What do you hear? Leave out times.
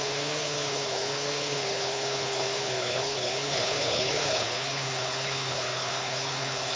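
Stihl chainsaw mounted in an Alaskan chainsaw mill, ripping lengthwise through a cherry log at full throttle to cut a board. The engine note holds steady under load and dips in pitch briefly several times as the cut bogs it, each time recovering.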